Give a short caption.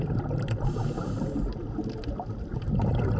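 Scuba regulator breathing underwater.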